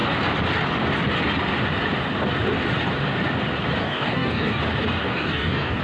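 Passenger train running at speed, heard from an open carriage window: a steady rumble of the wheels on the rails with rushing noise and faint scattered clicks.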